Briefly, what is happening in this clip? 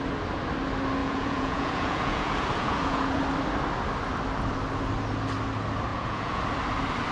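Downtown street ambience.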